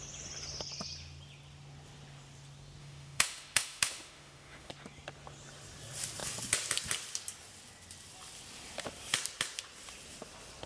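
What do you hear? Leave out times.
Airsoft guns firing single shots in sharp cracks.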